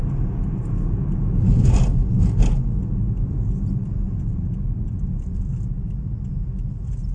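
Car-cabin road noise: the steady low rumble of the car's engine and tyres while driving, with a couple of brief clicks or rattles about two seconds in.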